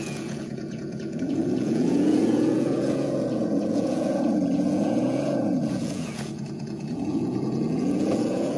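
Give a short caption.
Traxxas TRX-4 Bronco RC crawler's electric motor and geared drivetrain whining under throttle as it climbs a rock, the pitch rising and falling with each throttle push, sometimes in quick short blips.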